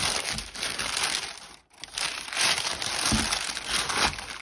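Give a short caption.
Tissue paper crinkling and rustling as a pair of sneakers is pulled out of its wrapping, with several dull thumps along the way.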